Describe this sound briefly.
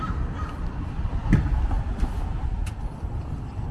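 Wind rumbling on the microphone.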